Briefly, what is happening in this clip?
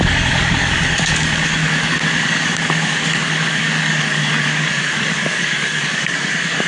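Engine of a 6x6 off-road truck running as it pulls away up a muddy track.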